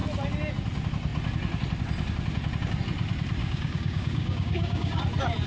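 Motorcycle engine idling, a rapid low throb that grows louder near the end, with people talking over it.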